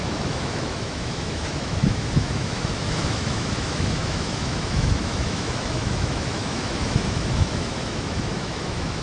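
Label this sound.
ocean waves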